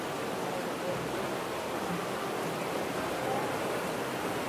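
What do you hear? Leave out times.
Steady rushing of a waterfall in a rock gorge.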